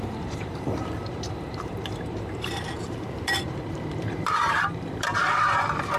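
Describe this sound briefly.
Liquid being poured and ladled.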